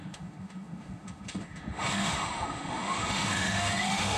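The boat's 12 kW, 48-volt electric propulsion motor spins up under throttle about two seconds in. Its whine dips and then climbs steadily in pitch over a growing rushing hiss, getting louder as it goes.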